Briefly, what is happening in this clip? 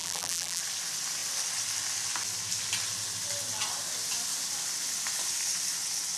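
Greens, fried tofu and fishballs sizzling in a wok as a metal spatula stirs them, scraping and clinking against the pan.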